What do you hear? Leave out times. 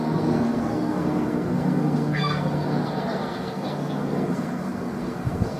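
Small birds chirping over a low steady hum.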